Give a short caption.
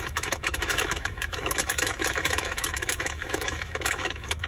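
African grey parrot crunching an almond held in its foot, a dense run of small irregular cracks and clicks of beak on nut, over a steady low rumble.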